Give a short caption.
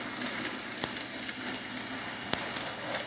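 An N gauge model diesel locomotive and its container wagons running on the track: a faint, steady whirr of the small motor and wheels, with a few sharp clicks.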